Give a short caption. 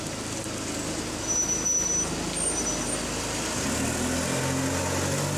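Alexander Dennis Enviro200 single-deck bus idling with a steady hum, its engine in limp mode.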